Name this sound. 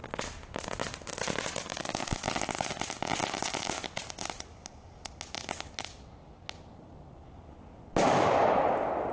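firecracker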